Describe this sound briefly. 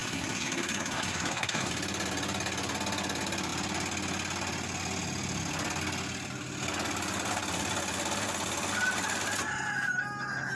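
Electric scroll saw running steadily, its blade stroking rapidly up and down as it cuts through a block of wood.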